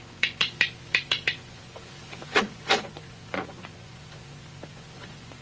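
A quick, uneven run of sharp clicks, about four or five a second, stopping about a second in, then three short sounds sliding downward in pitch, over a steady low hum.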